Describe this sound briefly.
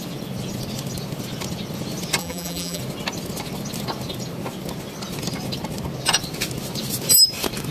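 A ratchet wrench clicking and clinking against metal as a brake caliper bolt on a BMW X5 E53 is tightened.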